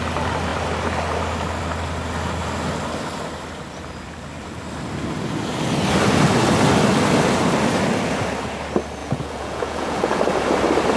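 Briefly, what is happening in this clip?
Sea surf breaking on the shore and washing back.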